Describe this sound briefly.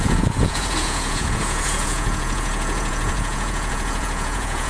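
Diesel engine of a mini excavator running steadily.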